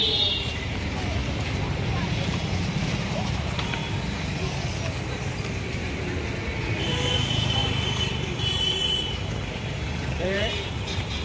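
Busy street traffic with vehicle horns honking, once just after the start and again about seven to nine seconds in, over a steady low rumble.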